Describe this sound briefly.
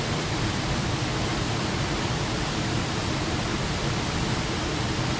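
Small waterfall pouring over a rock ledge into a shallow creek: steady, unbroken rushing of falling and flowing water.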